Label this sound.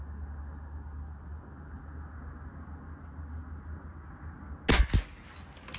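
rifle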